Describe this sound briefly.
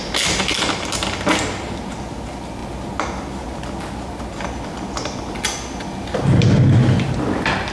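Small hand ratchet with a hex bit clicking as it turns out the bolts of an e-bike battery mount to remove the controller.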